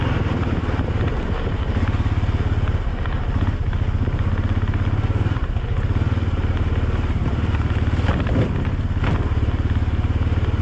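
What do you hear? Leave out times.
ATV engine running steadily while the machine is ridden.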